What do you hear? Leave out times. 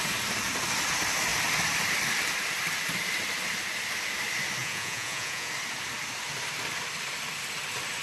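OO gauge model trains running on sectional track.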